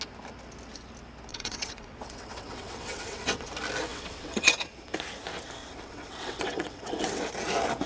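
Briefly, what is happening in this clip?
Small metal faucet parts, a washer and a collar with two screws, clinking and jangling as they are slid over braided stainless supply lines and up the threaded shank, in irregular light clicks and rattles.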